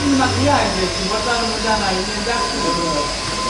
Str. Xenofontos, Corfu, Greece - Spirou Plaskoviti Square - Πλατεία Σπύρου Πλασκοβίτη
People are talking. A drill creates a low-fi soundscape.